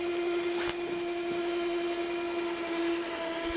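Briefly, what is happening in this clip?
12-volt battery drill spinning a vacuum-cleaner impeller in a homemade rotary snowplow for a G-scale model train.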